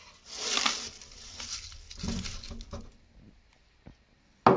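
Dry rustling and scraping as dried bracken starch flakes are handled, with one sharp knock near the end.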